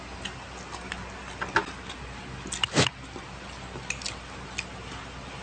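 Eating sounds of people chewing braised pork on the bone with their hands: scattered short wet clicks and smacks, the loudest about two and a half seconds in, over a steady low hum.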